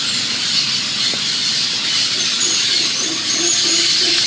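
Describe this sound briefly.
Outdoor ambience: a steady high hiss with a few faint, short bird chirps.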